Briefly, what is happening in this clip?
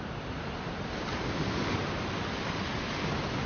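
Ocean surf breaking and washing up a sandy beach in slow, swelling surges, with wind buffeting the microphone.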